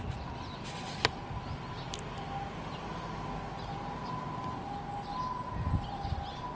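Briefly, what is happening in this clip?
Eurasian tree sparrows chirping, with a faint two-tone siren switching back and forth between a higher and a lower note, over a low rumble.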